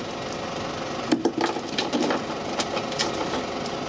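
Motor boat underway: a steady drone of engine and water, broken by scattered sharp knocks and cracks, the loudest cluster about one and a half seconds in.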